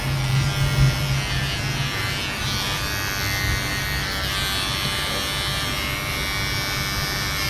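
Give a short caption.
Electric pet grooming clippers switched on and running with a steady buzz, with a few light knocks over it.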